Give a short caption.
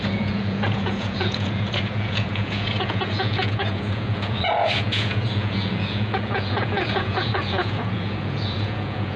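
Chickens clucking in a run of short calls.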